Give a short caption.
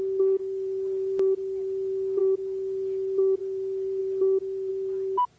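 Videotape leader tones.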